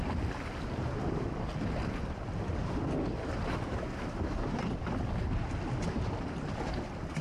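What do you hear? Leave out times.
Choppy bay water slapping against a fiberglass boat hull, with wind buffeting the microphone. A handful of sharp knocks stand out here and there.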